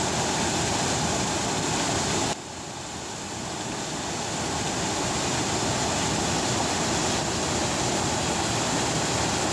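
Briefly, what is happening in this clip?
Small waterfall on a forest stream: water rushing steadily over rock ledges.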